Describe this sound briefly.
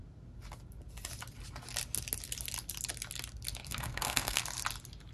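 Crinkling of a paper pastry liner and the tearing of a flaky chocolate cream pastry by hand, in two spells of crackling.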